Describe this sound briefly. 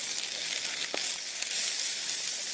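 Mixed vegetables stir-frying in hot oil in a skillet, stirred with a wooden spoon.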